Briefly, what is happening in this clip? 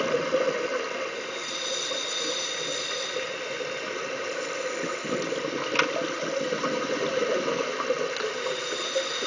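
Underwater sound heard through a camera housing.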